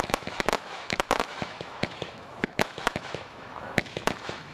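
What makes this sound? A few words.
fireworks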